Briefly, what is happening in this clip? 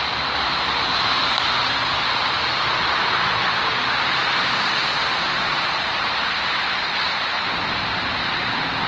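Croquet mallet striking balls.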